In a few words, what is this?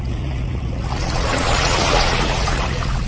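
ocean waves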